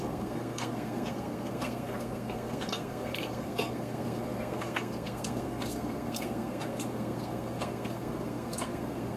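A person chewing a jelly bean with the mouth closed: faint, scattered small clicks, one a little sharper about three and a half seconds in, over a steady low hum.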